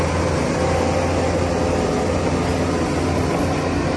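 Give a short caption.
Shantui DH17 crawler bulldozer's diesel engine running steadily under load as it pushes soil with its blade.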